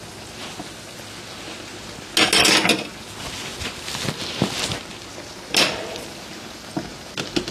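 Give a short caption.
Metal kitchen utensils clattering against a frying pan.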